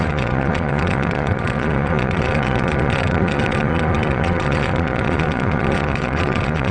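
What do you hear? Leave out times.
Class 750 'brejlovec' diesel locomotive running steadily under way, heard from inside the cab: an even engine and running noise with several steady whining tones over it.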